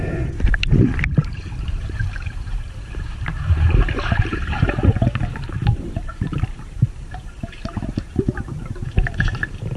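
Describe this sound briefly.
Muffled underwater sloshing and gurgling heard from a camera submerged in a river as a freediver dives, with a low rumble and frequent small knocks and bubbling.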